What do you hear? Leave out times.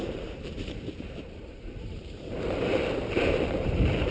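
Wind rushing over an action camera's microphone as a skier descends, with skis hissing and scraping across the snow.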